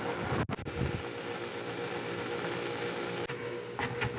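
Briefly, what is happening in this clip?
A steady machine-like hum from a kitchen appliance, with metal chopsticks clicking and scraping against a thin aluminium pot as instant noodles are stirred, in clusters later on.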